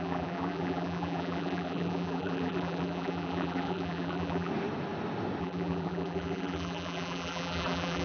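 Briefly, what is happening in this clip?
Boeing 737-800 jets' CFM56 turbofan engines running loudly on the runway.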